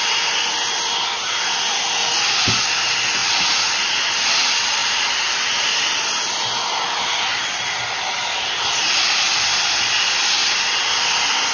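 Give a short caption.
3-in-1 hot air brush (a combined dryer, straightener and volumiser) running steadily as it is drawn through damp hair: a continuous rush of blown air with a faint steady motor whine.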